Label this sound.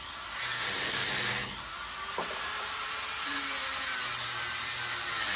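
power tool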